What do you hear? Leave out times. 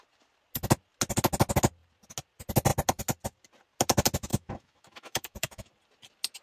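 Ball-peen hammer tapping thin steel rose petals against a padded wooden stump to dish them. The taps come in short runs of rapid strikes with pauses in between.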